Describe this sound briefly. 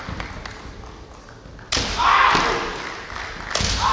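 Kendo fighters' kiai, loud shouted yells, some held on one pitch, with sharp knocks of bamboo shinai striking and feet stamping on the wooden floor.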